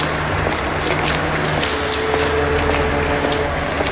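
Footsteps on cobblestones, short scuffing steps about two to three a second, over a steady low hum.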